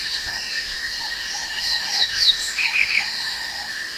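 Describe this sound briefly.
Wild bush chorus.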